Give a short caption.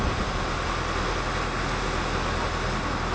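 A fire hose nozzle throwing a high-pressure jet of water, a loud steady rushing spray with a steady machine hum beneath it, swelling slightly now and then.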